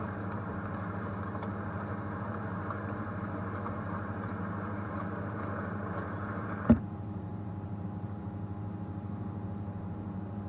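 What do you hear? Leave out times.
Open safari vehicle's engine running as it drives along a dirt track, a steady hum.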